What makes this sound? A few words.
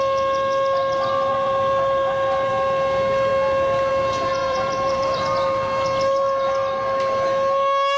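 conch shell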